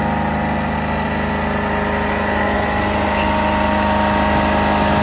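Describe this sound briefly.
Kubota diesel engine of a Ditch Witch FX30 vacuum excavator running steadily at a constant speed.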